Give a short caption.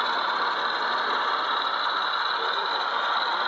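Model BR Class 33 diesel locomotive running along layout track, giving a steady engine-like hum with a high whine over it.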